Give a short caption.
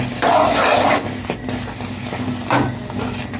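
Steel spoon stirring and scraping a thick eggplant mash around an aluminium pot, with irregular knocks of the spoon against the metal over a soft sizzle of frying.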